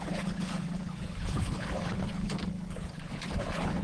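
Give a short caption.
Small fishing boat at sea: a steady low hum with wind and water against the hull, and a few light knocks, while a hooked fish is reeled up on a conventional jigging reel.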